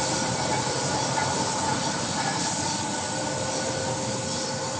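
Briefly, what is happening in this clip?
Wide belt sanding machine running, its abrasive belts grinding stainless steel handsaw blades to a satin finish: a loud, steady hiss over a machine hum.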